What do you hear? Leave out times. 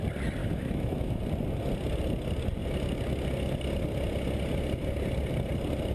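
Go-kart engine running hard through a lap, heard up close from a camera mounted on the kart, its note rising and falling a little with the corners.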